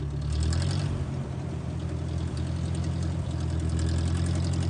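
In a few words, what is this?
tractor engine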